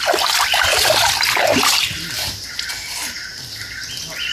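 Water splashing and sloshing as a mesh fish trap is worked in a shallow rock pool, busy for about two seconds and then much quieter.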